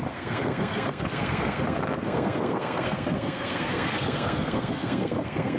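Space Mountain roller coaster running on its track: a loud, unbroken rumble and rattle.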